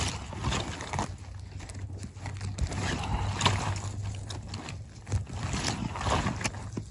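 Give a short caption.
Footsteps crunching and rustling through moss, dry twigs and undergrowth on a forest floor, in irregular steps with small snaps and crackles.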